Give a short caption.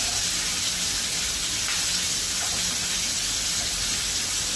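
Vegetables frying in a pan, a steady sizzle, with a few light clicks of a spatula against the pan.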